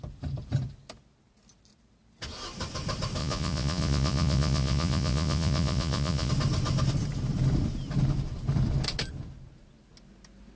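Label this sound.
car starter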